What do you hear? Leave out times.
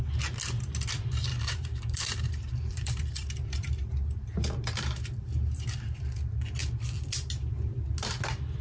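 Hands handling stiff plastic parts: a string of sharp clicks, taps and rattles as a white plastic strip is flexed and set down on the sign's backing board.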